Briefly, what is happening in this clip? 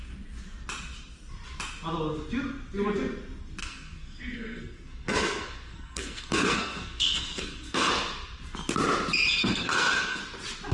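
Pickleball paddles striking a hard plastic pickleball in a quick rally.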